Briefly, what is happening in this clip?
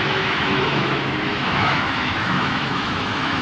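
Model train running on layout track: a steady whirring hiss of the locomotive's motor and the wheels on the rails.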